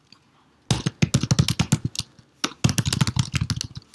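Computer keyboard typing: a quick run of keystrokes starting about a second in, a brief pause, then another run near the end.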